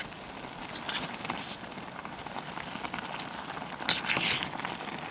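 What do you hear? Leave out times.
Small wood-burning camp stove crackling under a steel cooking pot, with sharp metallic clinks as the pot lid and spoon are handled.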